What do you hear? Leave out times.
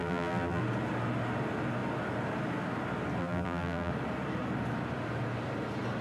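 Steady low machinery hum over an even rushing noise: a ship's running machinery heard on deck.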